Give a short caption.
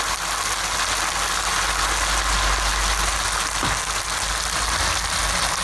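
Chicken curry sizzling hard as it fries in a hot pan.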